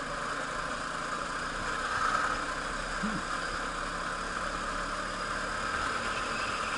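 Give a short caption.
Go-kart engine running steadily at racing speed, heard from the kart itself, its pitch rising and falling gently with the throttle through the corners.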